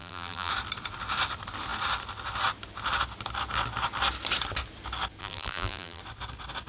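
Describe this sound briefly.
Snap-off utility knife blade scratching through leather on a cutting mat, in a series of short drawn cutting strokes, with a few sharp clicks and taps from handling the knife and leather later on.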